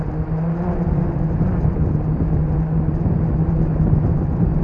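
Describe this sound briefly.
Motors and propellers of a 450-size quadcopter, heard from its onboard camera, whirring steadily with wind rush.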